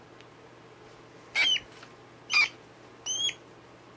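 A two-month-old pet rat giving three short, high-pitched squeaks, about a second apart.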